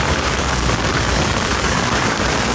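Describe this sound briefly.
Torrential rain pouring down on pavement and a city street, a steady hiss.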